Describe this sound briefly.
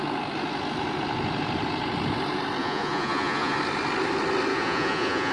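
Diesel engine of a Terex backhoe loader running steadily while the backhoe arm digs soil.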